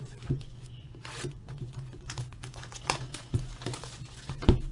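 Plastic shrink-wrap being torn and peeled off a sealed box of trading cards: irregular crinkling and crackling, with a sharp knock about four and a half seconds in.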